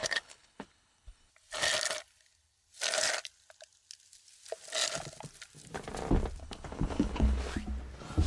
Sound effects > Objects / House appliances
ice bottle cup
bottle, cup, foley, glass, ice, pour, pouring, water, waterdrop